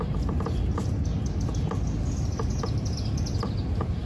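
Palette knife working oil paint on a wooden palette: about ten light, irregular clicks and taps of the blade against the palette as the paint is mixed, with faint bird chirps behind.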